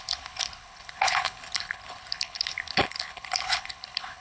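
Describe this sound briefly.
Crab-eating macaque eating soft puree from a plastic spoon: irregular smacking and chewing sounds with scattered sharp clicks, a few of them louder, over a faint steady hum.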